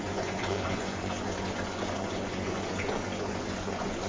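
Cooled wheat-beer wort pouring steadily in a thin stream from a brew kettle's drain tap and splashing into a plastic fermenting bucket. It is poured without a hose so that the falling wort is aerated.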